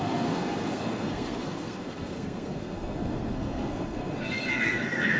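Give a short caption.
Loud rushing noise of churning water.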